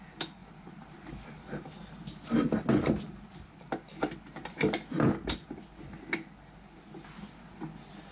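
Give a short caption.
Irregular metallic clicks, taps and knocks from hands and a tool working parts on a Stover Duro 1/2 HP stationary engine while trying to start a bolt. The sounds come in clusters.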